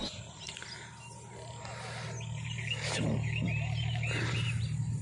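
Birds chirping in a quick run of short calls over a low steady hum, with a sharp click about half a second in.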